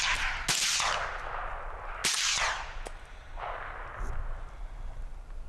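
Suppressed rifle shots at feral hogs: one right at the start, another about half a second in and a third about two seconds in, each sharp crack followed by a fading echo across the field.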